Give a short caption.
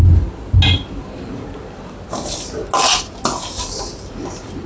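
A spoon clicking and clinking against the dishes as dry pickle masala is spooned into a glass jar, with a few soft thuds in between.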